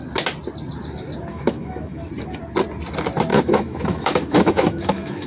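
Thin plastic bottle crackling and clicking under the hands as it is cut open, in irregular bursts that come thickest in the middle.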